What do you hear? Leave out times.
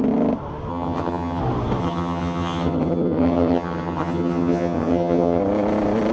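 Enduro dirt bike engine revving hard and easing off again and again as the rider works the throttle and gears, its pitch climbing and falling.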